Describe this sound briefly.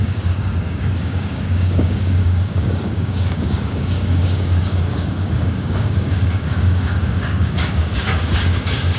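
A BNSF double-stack container train's cars rolling past close by, with a steady low rumble of steel wheels on rail.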